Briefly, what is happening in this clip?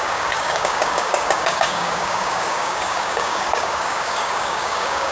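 Light metallic clicks and clinks of camp cookware being handled at a stove.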